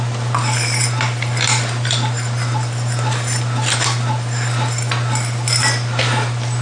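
Steel parts of a mower-deck idler arm and pulley clinking and clicking against each other and the steel workbench as a bolt is worked into the arm. There are half a dozen sharp clinks, the loudest about one and a half seconds in, over a steady low hum.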